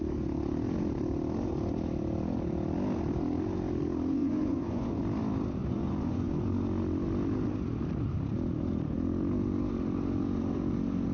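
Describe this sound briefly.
Dirt bike engine running hard under load on a sandy trail, its pitch rising and falling continuously as the throttle is worked.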